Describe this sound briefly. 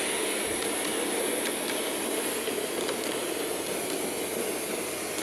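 Coal-fired Accucraft K28 live steam model locomotive running with its train, giving a steady hiss of steam.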